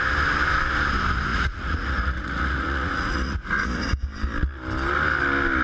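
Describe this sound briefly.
Honda dirt bike engine revving up and falling away again and again as the rider works the throttle and gears, with a steady rush of wind on the helmet-mounted microphone.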